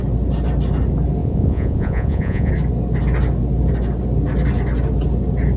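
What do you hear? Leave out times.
Marker drawing on paper: a series of short, faint scratching strokes as lines are drawn, over a low steady hum.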